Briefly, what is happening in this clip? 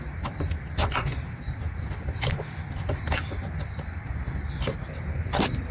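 Screwdriver scraping and picking at hardened, caked-on grease and dirt on a 1966 Mustang's front suspension: irregular scratchy scrapes with a handful of sharp clicks, over a low steady hum.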